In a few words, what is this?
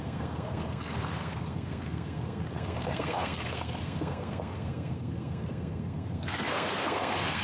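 ocean waves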